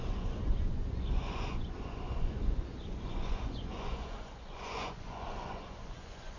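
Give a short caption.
Low rumble of wind buffeting the microphone outdoors, easing slightly over the stretch, with about three faint brief sounds scattered through it.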